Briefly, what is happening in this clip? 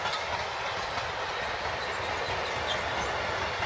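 Freight train hauled by DSB class MZ diesel locomotives passing close by: the sound grows from a distant rumble with a few low thumps to a loud, steady rolling of covered freight wagons over the rails, with rapid wheel clicking.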